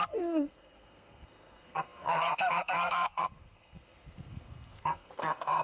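Two white domestic geese honking noisily in three bouts of rapid, repeated honks, each about a second and a half long and a couple of seconds apart. The geese are approaching people they seem to expect food from.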